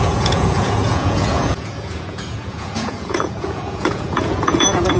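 Steel gears and shaft parts of a truck gearbox clinking against each other as they are handled and fitted during assembly. There are about half a dozen short metallic clicks, most of them in the second half.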